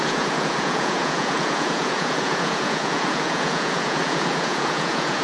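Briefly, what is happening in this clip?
Steady rushing of river water flowing over rocks.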